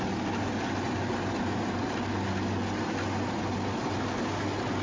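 Kubota DC70 combine harvester's diesel engine running steadily under load while the machine cuts and threshes rice, a constant low hum with a mechanical clatter over it.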